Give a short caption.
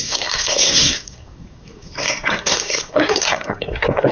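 A person eating thick noodles and cheese-sauced dumplings by hand: wet slurping, chewing and lip smacking in an irregular run of short clicks and smacks.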